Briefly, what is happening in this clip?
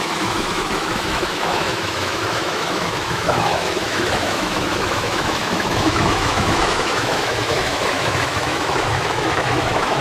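Mountain river and waterfall rushing steadily.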